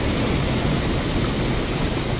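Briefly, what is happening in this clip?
Shallow river water rushing steadily over riffles around a kayak's bow.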